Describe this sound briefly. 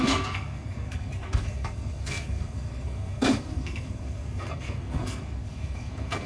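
Stainless steel pots, bowls and containers knocking and clanking as they are handled.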